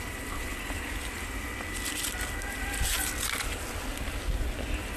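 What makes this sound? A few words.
kitten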